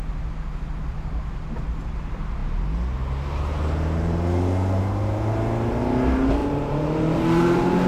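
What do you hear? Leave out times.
Lowered Mazda Miata's four-cylinder engine and exhaust, heard from the cabin, pulling hard with the pitch climbing.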